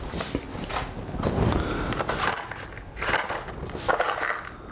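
Small metal screws and hardware clattering and scraping in plastic parts bins and drawers as they are rummaged through, in irregular bursts with scattered clicks.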